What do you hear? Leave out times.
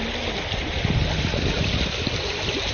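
Shallow stream running over a pebble bed.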